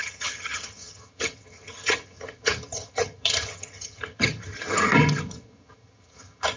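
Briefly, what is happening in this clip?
Clear slime full of foam beads being kneaded, squeezed and stretched by hand: a quick run of sticky clicks, pops and crackles with a few short pauses, and one louder, longer squish late on.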